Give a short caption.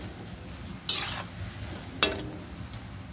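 Cabbage Manchurian balls deep-frying in hot oil in a metal kadhai, a steady sizzle.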